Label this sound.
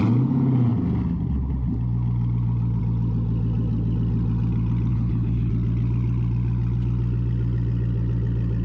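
car engine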